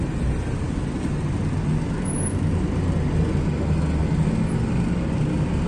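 Steady road-traffic noise of a city street: a low, even rumble of engines and tyres.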